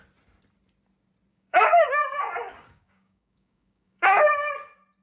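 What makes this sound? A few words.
dog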